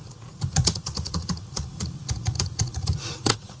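Computer keyboard typing: a quick, irregular run of key clicks as a short phrase is typed.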